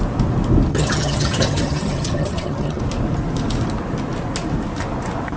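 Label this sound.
pouring water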